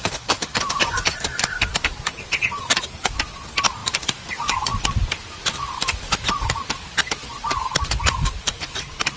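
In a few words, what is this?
knocking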